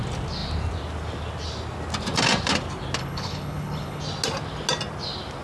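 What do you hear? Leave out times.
Birds chirping in the background.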